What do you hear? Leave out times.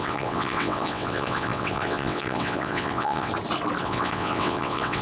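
Thick egg curry simmering in a kadai.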